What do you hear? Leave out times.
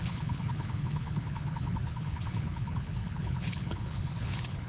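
Outdoor ambience: a steady low rumble with short crackles of dry leaf litter.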